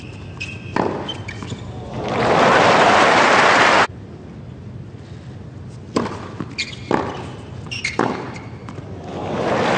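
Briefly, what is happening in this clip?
A tennis rally on a hard court: irregular sharp pops of rackets striking the ball and the ball bouncing. After each of two points, crowd applause and cheering swells up and is cut off abruptly.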